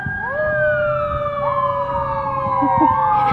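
Fire truck sirens: several wails overlapping out of step, each slowly rising and falling in pitch.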